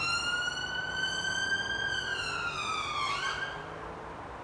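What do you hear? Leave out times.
Emergency vehicle siren wailing: the pitch slides slowly down, jumps back up and slides down again.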